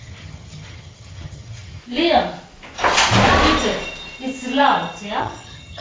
Hoetmar, Germany - Wacuka - Who i am goes well with my name...
It's only quite recently that Maryann relocated from town to the Germany countryside... a good moment to reflect together with her on her journey from her native Kenya to Germany ... and to her present life and work...
"who i am goes well with my name..." Maryann explains as if in summarizing her life. "Wacuka" in kikuyu, means the one who is well taken care of and, the one who is taking care, the carer...
Kreis Warendorf, Nordrhein-Westfalen, Deutschland, 23 October 2020